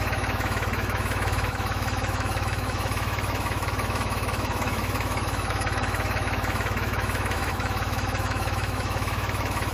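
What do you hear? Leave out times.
Steady engine drone like an idling tractor, with a strong deep hum and many steady tones above it, holding the same level throughout.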